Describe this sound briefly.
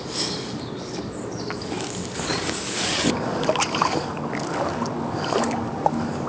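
Lake water sloshing and splashing as a large mirror carp is lowered in a retaining sling into the shallow margin and released, with a few short knocks and splashes as the fish is handled and swims off.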